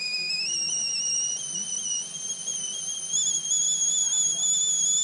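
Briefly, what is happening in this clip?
Stovetop kettle whistling as the water comes to the boil.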